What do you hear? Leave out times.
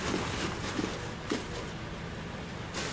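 Plastic grocery bags rustling in short bursts as they are lifted from a shopping cart into a car trunk.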